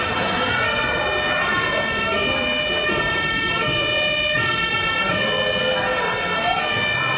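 Two-tone emergency siren of the German fire-brigade kind, switching back and forth between two pitches without a break.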